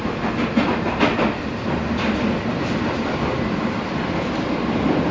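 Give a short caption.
London Underground Northern Line train (1995 stock) heard from inside the carriage.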